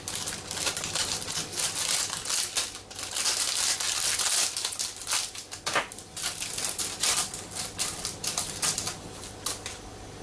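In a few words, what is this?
plastic wrapper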